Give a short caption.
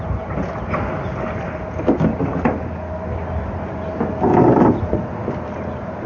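An aluminum canoe being worked through a logjam.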